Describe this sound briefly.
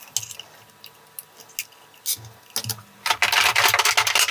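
A precision screwdriver turning small screws out of a plastic camera casing: scattered light clicks and scrapes of the bit and screws.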